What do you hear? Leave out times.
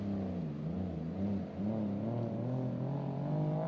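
Cars accelerating away and passing by on a wet road, engines revving up and down through the gears over steady tyre hiss from the wet pavement.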